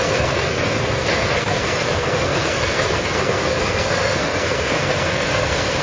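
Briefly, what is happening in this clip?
Freight train wagons rolling past with a steady rumble and rail noise.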